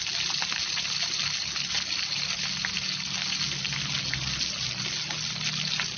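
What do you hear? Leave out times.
Tamban herring frying in hot oil in a steel wok: a steady sizzle, with a few sharp clicks scattered through it.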